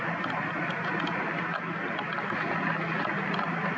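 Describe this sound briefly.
Newborn monkey suckling at its mother's nipple.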